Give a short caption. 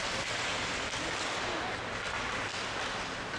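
Ice hockey play in a rink: a steady hiss of skate blades scraping the ice, with scattered knocks of sticks and puck.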